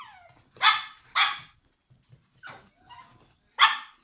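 Puppies barking: three loud, sharp barks, two close together about a second in and one near the end, with a few quieter yaps between and a short whine at the start.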